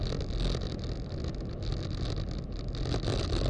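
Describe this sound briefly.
Wind rushing over the microphone of a camera on a bicycle speeding downhill, with tyre and road noise underneath.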